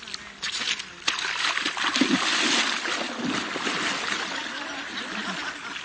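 A man wading fast into a shallow muddy creek, water splashing and churning around his legs and body. It starts a little over a second in, is loudest a couple of seconds later, and eases as he gets chest-deep.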